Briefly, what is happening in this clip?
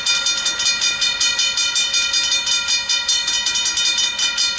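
Road noise of a vehicle approaching on the wet road builds up.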